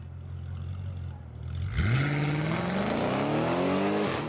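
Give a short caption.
Audi RS6's twin-turbo V8 through a valved aftermarket catback exhaust with catless downpipes. It is revved from idle in a few sharp blips that climb fast and fall back slowly.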